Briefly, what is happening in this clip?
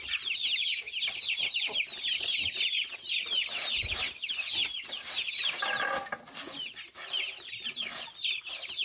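A flock of chickens clucking and peeping, many high calls overlapping without a break.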